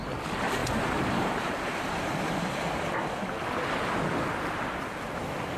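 Small waves breaking and washing over a shingle beach, with wind on the microphone; the wash swells about half a second in.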